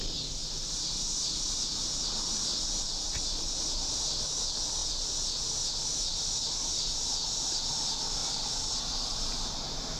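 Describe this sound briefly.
Insects droning in a steady, high-pitched chorus with a pulsing rhythm, over a low rumble of outdoor noise.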